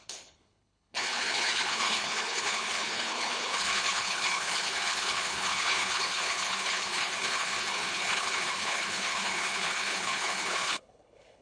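Electric mixer grinder running at full speed, grinding onions, green chillies, tomatoes and ginger into a paste. A few knocks come first, then the motor starts about a second in. Its hum drops a little in pitch a couple of seconds later, and it cuts off suddenly near the end.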